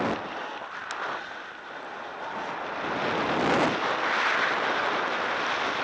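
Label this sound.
wind and snow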